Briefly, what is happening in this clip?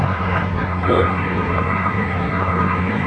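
Wheel loader's diesel engine running steadily.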